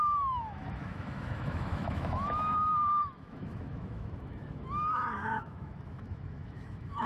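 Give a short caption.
A woman screaming in distress: four high cries, the first two long and held at a steady pitch, the last two shorter and rougher.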